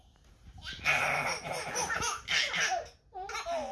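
A baby laughing: a long laugh starting about a second in, then a second, shorter laugh near the end.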